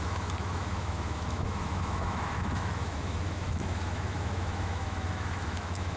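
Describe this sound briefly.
Steady low outdoor rumble with faint distant voices and a few soft thuds, as two horses are walked on a dirt track.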